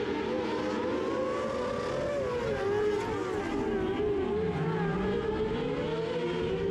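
Several small open-wheel dirt-track race cars running together, their engines' pitches rising and falling against one another as they come past. One engine drops low about five seconds in and then climbs again.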